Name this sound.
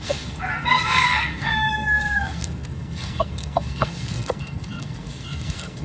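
rooster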